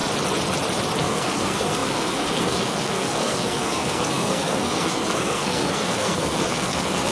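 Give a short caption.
Steady rain falling: an even, unbroken hiss of many drops, with no thunder.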